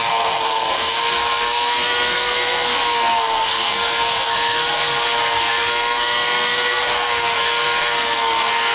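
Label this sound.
rotary tool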